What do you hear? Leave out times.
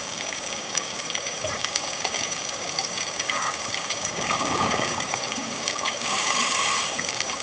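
Scuba diver breathing through a regulator underwater.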